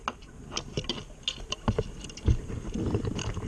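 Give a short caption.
Underwater sound of a scuba diver breathing through a regulator.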